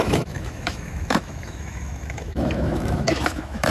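Skateboard wheels rolling over concrete with a low rumble, broken by sharp clacks of the board against the ground, the loudest about one and a half seconds in and again near the end.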